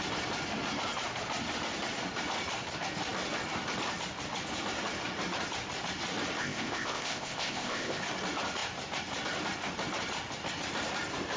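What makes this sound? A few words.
passenger train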